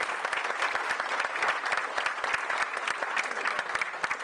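An audience applauding, a dense, steady clapping of many hands.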